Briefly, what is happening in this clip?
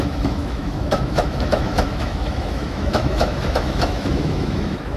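Ivatt Class 2MT 2-6-0 steam locomotive passing with a train of coaches: a steady heavy rumble, with the locomotive's exhaust beats early on giving way to the coach wheels clicking irregularly over rail joints as the carriages roll by.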